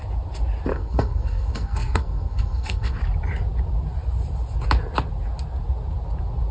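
Scattered faint scuffs and taps of a climber's hands and shoes on rock holds, about ten over a few seconds, over a steady low rumble.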